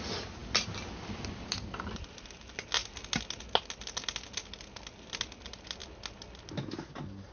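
Objects being handled at close range: crinkling and rustling, then a run of sharp clicks and taps, thickest in the middle.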